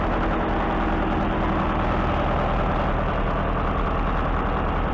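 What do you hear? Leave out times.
Ford 5610's 4.2-litre four-cylinder diesel engine idling steadily, heard close up.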